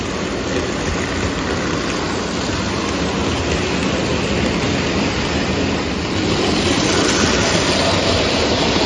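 Lionel O gauge toy trains running on three-rail tubular steel track: a steady rolling rumble of metal wheels on the rails. It grows louder about six seconds in as a freight train passes close by.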